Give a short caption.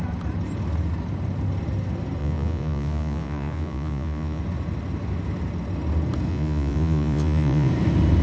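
Cummins ISL9 diesel engine of a 2010 NABI 40-SFW transit bus, heard from the back of the passenger cabin.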